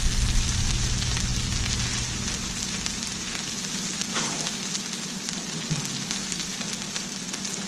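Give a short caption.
Chorizo sizzling on a hot Blackstone flat-top griddle.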